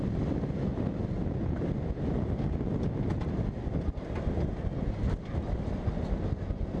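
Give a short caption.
Steady low rumble of a vehicle moving over rough grassland, picked up by a camera mounted on its roof, with wind buffeting the microphone.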